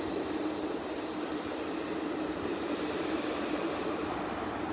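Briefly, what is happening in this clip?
Beechcraft King Air twin-turboprop engines running as the aircraft rolls along the runway.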